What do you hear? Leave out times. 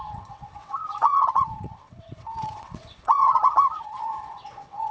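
Local zebra dove (perkutut) cooing: a run of rapid rippling coo phrases.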